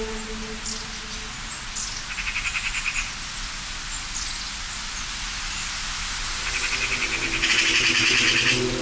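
Animal calls: two short trills of rapid, evenly spaced pulses, one about two and a half seconds in and a louder one near the end.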